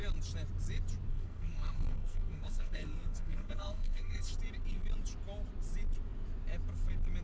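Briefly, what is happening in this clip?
Steady engine and road drone inside the cabin of a Nissan 100NX cruising on a motorway, under a man talking.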